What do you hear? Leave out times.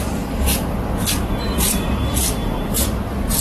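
A finger flicking the paint-loaded bristles of a toothbrush over and over, spattering paint onto paper.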